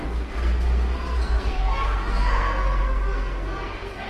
S-Bahn Station, Berlin-Buch - station ambience, school class entering station
Berlin Buch S-Bahn station, school kids entering the station. Walk from street level up to the platform and into the train.
(Sony PCM D50, DPA4060)